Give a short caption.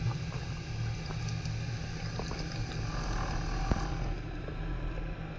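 Underwater ambience heard through a diving camera: a steady low rumble with scattered faint clicks.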